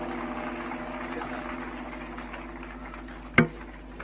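Santoor strings left ringing as the piece ends, their held notes fading away steadily. A single sharp click comes about three and a half seconds in.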